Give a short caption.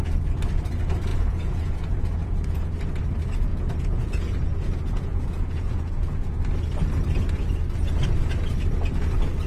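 Motorhome travelling on a dirt road, heard from inside the cab: a steady low engine and road rumble with constant rattling and clicking over the rough surface.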